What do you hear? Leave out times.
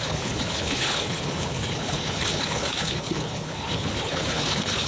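Lagoon water lapping and slapping against moored gondolas, wooden mooring poles and the quay edge.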